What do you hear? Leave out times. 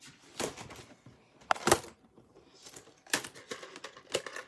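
Phone camera being handled and moved: irregular knocks, taps and rustles close to the microphone.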